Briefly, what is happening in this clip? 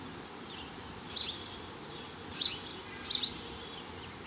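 Small birds chirping: short, sharp notes and quick downward-sliding calls repeated throughout, over steady low background noise.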